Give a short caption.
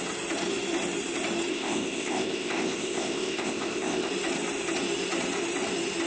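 Industrial programmable rope-sewing machine (733PLC/R) running a stitching cycle on a thick rope: a fast, steady mechanical chatter with a constant air hiss.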